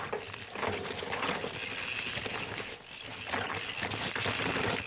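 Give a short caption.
Nomad LT mountain bike ridden hard down a rough, rocky forest trail: tyres crunching over dirt, rocks and roots, with repeated clattering knocks from the bike. The sound swells and fades in waves, loudest where the bike is closest.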